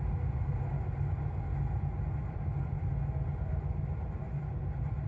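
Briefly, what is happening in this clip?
Dubai Metro train running at speed on elevated track, heard from inside the front car: a steady, even, low rumble that does not change.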